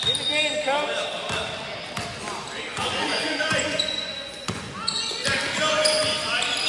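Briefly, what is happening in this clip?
A basketball being dribbled on a hardwood gym floor during a game, with players and spectators shouting indistinctly, all echoing in a large hall.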